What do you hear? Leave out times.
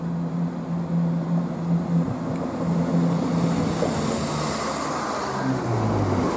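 A Greater Anglia multiple-unit passenger train passing close by along the platform.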